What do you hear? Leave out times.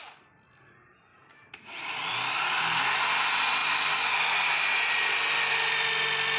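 Corded electric drill running, its bit cutting into a mahogany board, with the motor's whine shifting in pitch as the load changes.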